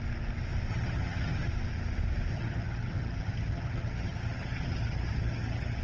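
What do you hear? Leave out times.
Wind rumbling against the microphone, over a steady low hum and hiss.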